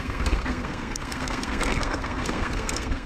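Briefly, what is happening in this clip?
2022 Nukeproof Dissent Comp mountain bike riding down a dirt trail: tyres rolling over dirt and leaves, with the frame and drivetrain rattling and clicking over roots and rocks. Wind rumbles on the microphone throughout.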